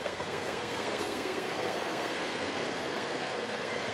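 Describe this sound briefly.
Freight train of coal hopper cars rolling past: a steady, loud noise of steel wheels running on the rails.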